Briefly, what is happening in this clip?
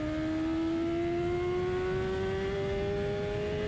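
Superbike engine under way over heavy wind rush.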